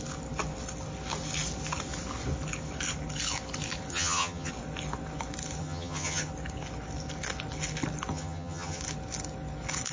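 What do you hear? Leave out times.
Long-haired dachshund biting and chewing a whole capelin held out by hand: a run of irregular crisp crunches and wet chewing. A faint steady hum runs underneath.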